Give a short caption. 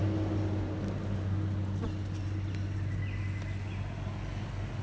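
Steady low drone of a running motor that slowly fades.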